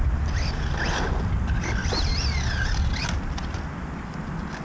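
Electric motor of an LC Racing EMB-T RC truggy whining up and down with the throttle, with one sharp click a little past three seconds in, over wind noise on the microphone.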